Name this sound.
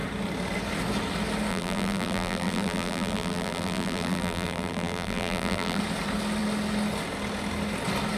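drill press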